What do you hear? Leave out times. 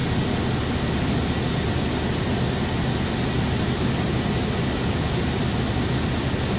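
Steady cabin noise inside a 2007 New Flyer D40LFR diesel low-floor city bus: the engine running under an even hiss of ventilation.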